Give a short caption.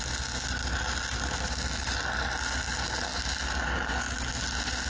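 Shielded metal arc (stick) welding with a 5/32-inch 6011 electrode at about 101 amps.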